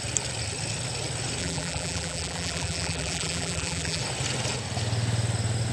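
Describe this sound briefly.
Riverside outdoor ambience: a steady high buzz of insects over a faint low hum.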